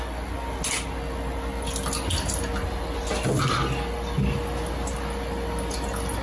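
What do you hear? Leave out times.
Cauliflower florets being rinsed in a steel bowl of water at a steel sink: water sloshing and dripping as handfuls are lifted out, with a few louder splashes and knocks.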